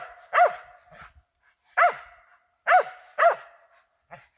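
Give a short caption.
A squirrel-hunting dog barking steadily.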